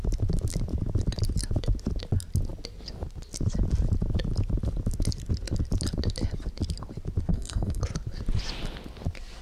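Fingertips tapping and rubbing rapidly on the furry cover of a homemade binaural microphone: a dense run of soft, muffled taps, heavy in the low end, right at the mic.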